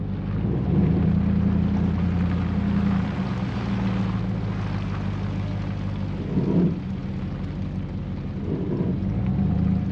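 Truck engine running steadily, a low hum that shifts in pitch about two-thirds of the way through.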